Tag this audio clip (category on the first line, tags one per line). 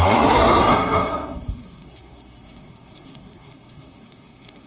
Sound effects > Human sounds and actions
Man
Wet
moans